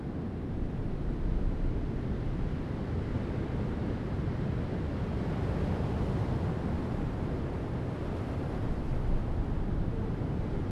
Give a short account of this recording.
Multiple recordings taken at various points along the beach. The Anne river enters the sea here; it can be heard at the start of the recording. Towards the end can be heard the sound of the waves sloshing beneath a concrete grille at the western end of the beach.